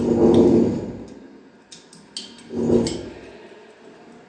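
Screw being driven by hand screwdriver through a chrome toothbrush-holder base plate into a tiled wall, giving a pitched creak in two bursts as it turns, about a second in the first and again near three seconds. A few light metallic clicks come between the bursts.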